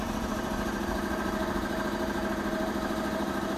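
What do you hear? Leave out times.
Steady mechanical hum from a train standing at the station, its auxiliary equipment running. It holds several fixed tones without change.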